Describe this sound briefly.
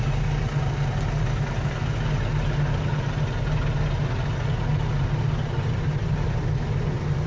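A steady, low engine hum, like an engine idling, with a slight pulsing throb in the bass. It does not change throughout.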